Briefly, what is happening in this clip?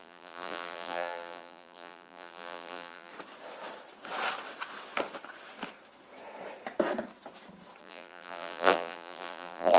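Irregular rustling and handling noises close to the microphone, among them a sheet of paper towel being handled, with a few sharp clicks.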